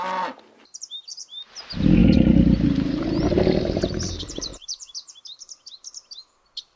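Crocodile growling: a loud, low, rough rumble about two seconds in that lasts nearly three seconds, over small birds chirping. The tail of a cow's moo is heard at the very start.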